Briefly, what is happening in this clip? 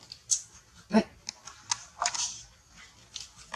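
Dry leaves crackling and rustling under baby monkeys scrambling over them, in many short crackles.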